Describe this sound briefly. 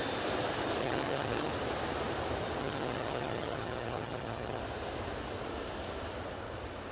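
Boeing 737-800's CFM56-7B jet engines at high power for takeoff on a wet runway.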